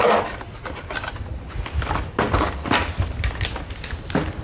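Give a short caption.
Toy packaging being cut open and handled.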